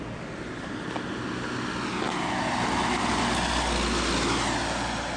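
A car drives past, its noise swelling to loudest about four seconds in and then fading away. The walker's footsteps tap a couple of times.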